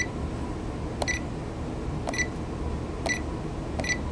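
Birdog satellite meters' keypad beeping: five short high beeps, about one a second, each with a faint click as an arrow key is pressed. Each beep marks a step to the next satellite in the meter's preset list.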